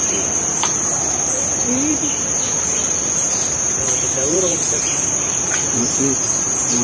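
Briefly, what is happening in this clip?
Insects giving a steady, unbroken high-pitched trill, with faint voices now and then underneath.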